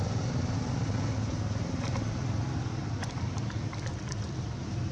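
Steady low outdoor rumble, with a few faint high chirps between about two and four and a half seconds in.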